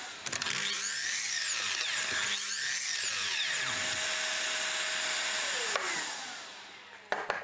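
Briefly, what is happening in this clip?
Electric miter saw running and cutting small blocks of wood, its whine dipping and recovering in pitch with each cut.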